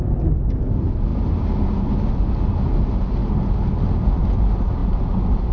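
Audi TT RS's 2.5 TFSI five-cylinder engine and exhaust running steadily on the move, without revving. It is a low rumble mixed with road and wind noise.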